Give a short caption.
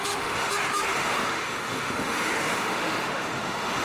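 Lorries in a convoy driving past on a motorway, engines and tyres rushing steadily, while truck horns sound in short repeated blasts, several notes together, in bursts again and again.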